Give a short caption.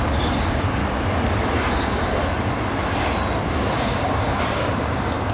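Boeing 737-800 airliner's jet engines running steadily as it lands.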